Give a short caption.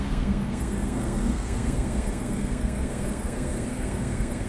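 Twin Cummins marine diesel engines of a 50-foot motor yacht running steadily at high cruise, near 2,800 rpm, with wind and water rushing past the hull.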